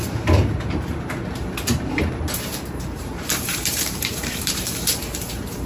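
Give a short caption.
Groceries being put away in a refrigerator: scattered knocks and clatter of items set on the shelves.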